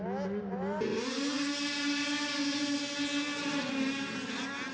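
Snocross race snowmobile's two-stroke engine revving: uneven throttle blips, then about a second in it jumps to high revs and holds them steady for some three seconds before easing and wavering again.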